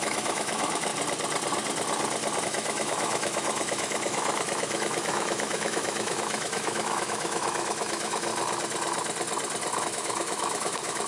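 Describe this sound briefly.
Jensen #50 model steam engine running fast on steam from its riveted boiler, its piston, crank and spinning flywheel making a rapid, even clatter with no let-up.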